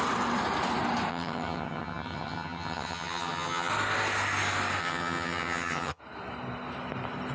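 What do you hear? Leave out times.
Motor vehicle traffic passing by.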